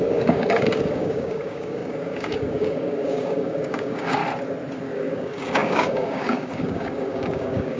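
Black Angus steers eating grain from plastic troughs: crunching with scattered knocks of muzzles against the troughs, over a steady low hum.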